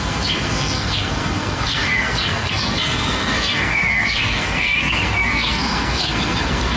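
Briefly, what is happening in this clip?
Wild birds chirping and calling in a field, with many quick, sharp chirps and a few short sweeping calls. A steady low rumble of outdoor ambience runs underneath.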